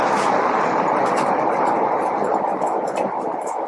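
A steady, even background noise that slowly fades, with a few faint light ticks from a marker writing on a whiteboard.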